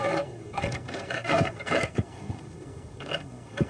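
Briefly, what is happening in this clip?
Hollow concrete retaining-wall blocks scraping and knocking against each other and the soil as they are handled and set into place, with irregular knocks and scrapes.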